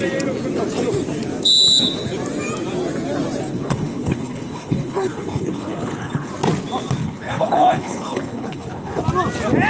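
Crowd chatter around an outdoor volleyball court, with a short, shrill referee's whistle about one and a half seconds in, signalling the serve. Later come a few sharp smacks of the volleyball being hit, and voices rise near the end as the rally goes on.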